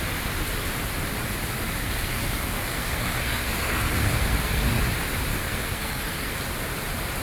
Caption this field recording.
Thunderstorm, Sony PCM D50 + Soundman OKM II